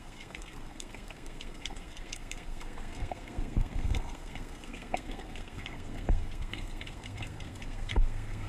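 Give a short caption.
Underwater sound picked up by a camera in its housing during a spearfishing dive.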